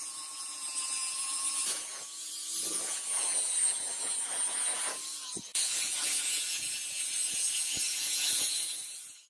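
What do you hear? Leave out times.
Angle grinder grinding the steel receiver tube of a handmade air gun, throwing sparks. The motor's whine wavers and dips as the disc is pressed on and eased off.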